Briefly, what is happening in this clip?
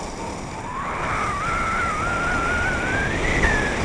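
Skis running down a snow piste: a steady rush of wind on the microphone and skis scraping over the snow, with a thin whistle that wavers up and down through most of it.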